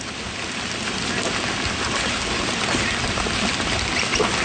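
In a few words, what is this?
sheep flock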